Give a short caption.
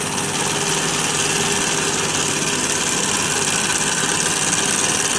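Small V-type Stirling engine model running steadily, a fast, even mechanical running noise from its piston and flywheel linkage.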